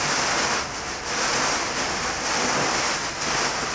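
Large black plastic trash bags rustling and crinkling as bedding is pushed into them, in a few swells, the loudest near the end.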